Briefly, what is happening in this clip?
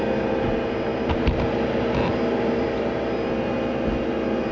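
Vacuum cleaner motor running steadily, a constant hum with scattered clicks and rattles on top.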